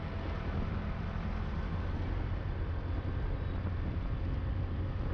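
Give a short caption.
Busy road traffic heard from a moving bike: a loud, steady rumble and rush of vehicles, heaviest in the low end, without a break.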